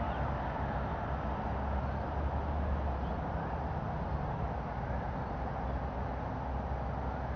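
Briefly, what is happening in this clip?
Radio-controlled model plane flying, its motor a steady drone with slight shifts in pitch, over wind buffeting the microphone.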